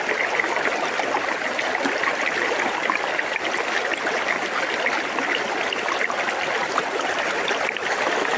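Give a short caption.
River water flowing and trickling around stones at the water's edge, a steady, even babble.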